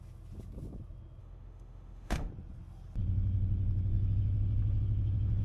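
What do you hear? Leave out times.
A pickup truck's engine idling.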